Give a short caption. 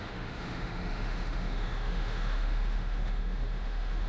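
Heavy monsoon rain with wind buffeting the microphone: a loud, steady rushing noise with a deep rumble underneath.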